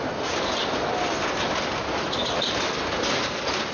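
City street ambience: steady traffic noise with scattered short clicks and knocks.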